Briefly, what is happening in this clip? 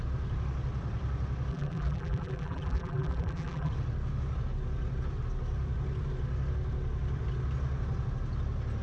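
Steyr 964 Turbo tractor's diesel engine running steadily under load, heard from inside the cab, as it pulls a rotary hay rake through cut grass.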